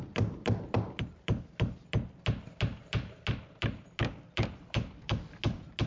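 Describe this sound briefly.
Claw hammers driving nails through the slots of a window's nailing flange into the wall.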